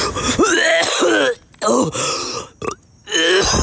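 A man's rough, wordless vocal noises from the throat, like coughing and clearing his throat, in four bursts with short silent gaps between them.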